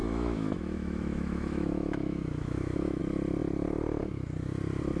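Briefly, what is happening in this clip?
Kawasaki KLX250's single-cylinder four-stroke engine, fitted with an FMF Q4 muffler, pulling in low gears off-road, its pitch rising and falling over and over as the throttle is opened and closed. Occasional knocks and clatter from the bike going over rocks and ruts.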